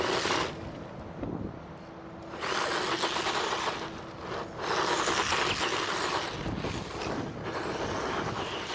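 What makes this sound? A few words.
RC car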